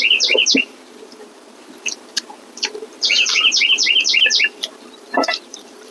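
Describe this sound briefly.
A songbird singing the same short, high, fast trill of repeated notes over and over.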